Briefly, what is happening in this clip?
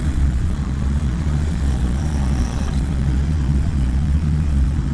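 Wind buffeting the microphone: a loud, steady low rumble, with a few light clicks on top.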